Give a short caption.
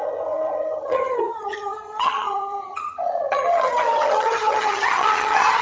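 A dog howling, a string of long drawn-out notes that slide down in pitch.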